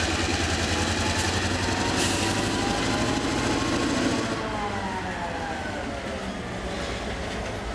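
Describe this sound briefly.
The 16-cylinder EMD 567 prime mover of a CN GP9RM diesel locomotive powering up as the locomotive moves its train.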